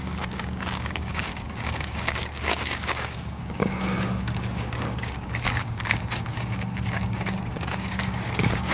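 Aluminium foil crinkling and rustling as a knife and fingers work at a roasted rabbit lying on it, in many irregular small crackles. A faint steady low hum runs underneath.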